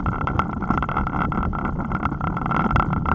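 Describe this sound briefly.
Wind and road noise on a bicycle-mounted camera's microphone while riding: a steady rush with many small clicks and rattles as the bike rolls over the concrete road.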